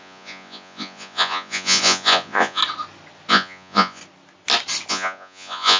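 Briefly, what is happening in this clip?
Soldering iron tip scraping and tapping on the solder joints of a small surface-mount circuit board, as the joints are touched up and excess solder is taken off.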